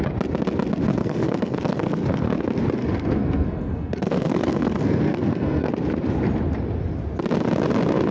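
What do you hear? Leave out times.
Loud fireworks display: a dense barrage of shells bursting and crackling, the bangs running together, easing off briefly several times before picking up again.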